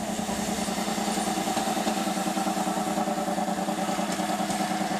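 ČD class 842 diesel railcar's engine running steadily as the railcar draws into the station, a loud, even drone with a fast pulse.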